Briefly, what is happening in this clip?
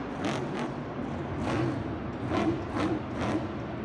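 Monster truck's supercharged V8 engine running and revving, its pitch rising and falling again and again.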